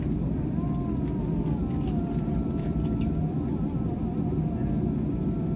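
Inside a jet airliner's cabin on the landing rollout: a steady deep rumble of wheels and rushing air, with a faint engine whine that slides down in pitch a second or two in as the aircraft slows after touchdown.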